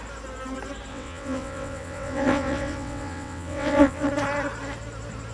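A colony of honeybees buzzing around their opened nest while comb is pulled out by hand. The hum is steady, with a few louder swells about two and a half, four and four and a half seconds in.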